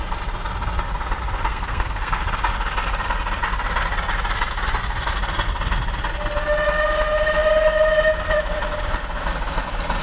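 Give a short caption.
Steam locomotive 34067 Tangmere, a Bulleid Battle of Britain class Pacific, approaching with its train, its working growing steadily louder as it nears.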